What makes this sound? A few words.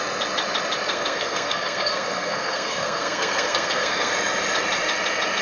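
torch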